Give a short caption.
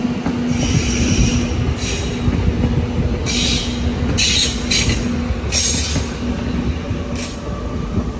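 A train moving along the station tracks: heavy rumble with repeated wheel knocks over the rails and a steady hum.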